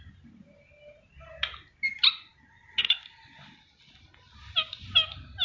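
Indian ringneck parakeet giving short, sharp chirping calls: a few scattered single notes, then three quick alike notes near the end.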